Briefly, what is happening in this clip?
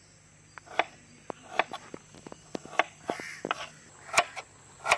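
Knife slicing shallots on a bamboo cutting board.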